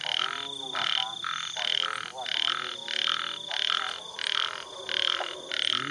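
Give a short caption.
Night chorus of frogs.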